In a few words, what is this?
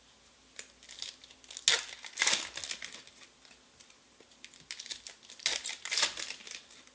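card pack wrapper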